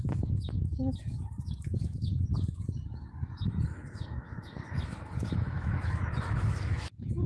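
Scattered clicks and rustling of handling as gloved hands tie garden twine to a wooden stake among cucumber plants. From about three and a half seconds in there is a steadier scratchy rustle, which cuts off suddenly near the end.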